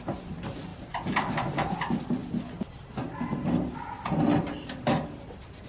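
A rag wiping and scrubbing the old painted steel carrying case of a Craftsman circular saw, with several light knocks as the case and its latches are handled.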